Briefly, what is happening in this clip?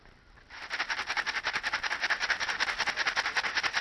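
A sheet of paper being folded and creased by hand close to the microphone: dense crinkling rustle in three long bursts, with short pauses between folds.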